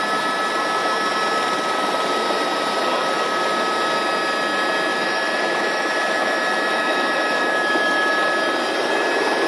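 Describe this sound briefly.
Helicopter engine and rotor noise heard from inside the cabin.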